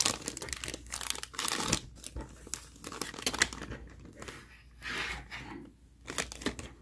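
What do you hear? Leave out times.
Clear plastic bags crinkling and rustling as they are handled and opened, in irregular spurts with short pauses between.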